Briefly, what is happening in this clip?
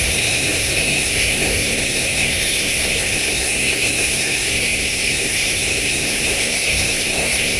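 Handheld laser cleaning head blasting rust off a rusty metal blade.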